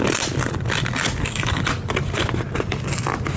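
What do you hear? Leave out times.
Cardboard box of sanitary pads being torn open by hand: irregular tearing and crinkling with many sharp clicks.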